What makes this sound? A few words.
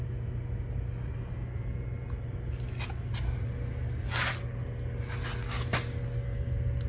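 hum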